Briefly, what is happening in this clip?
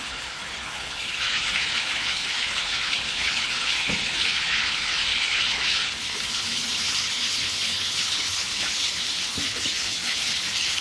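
Thin-sliced beef brisket and diced vegetables sizzling in hot oil in a pot, stirred and turned with a utensil that gives a few light taps. The sizzle jumps louder and quieter in abrupt steps several times.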